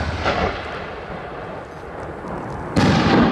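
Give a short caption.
A 100 mm (4-inch) aerial firework shell.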